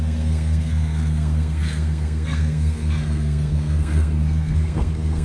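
Steady low hum of a distant motor running, with a few faint short rustles about one and a half to two and a half seconds in.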